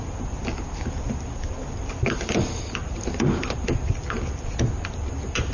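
Irregular sharp clicks and knocks of a screwdriver working at an Audi A5's outside door handle and its end cap, loudest about three and a half seconds in, over a steady low hum.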